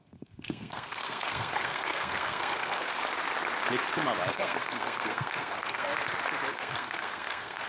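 Audience applauding at the end of a lecture, starting about half a second in and continuing steadily as a dense patter of many hands clapping.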